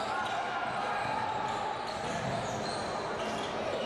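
Basketball game sounds in a large gym: a ball being dribbled on the hardwood and sneakers squeaking, over a steady murmur of voices echoing in the hall.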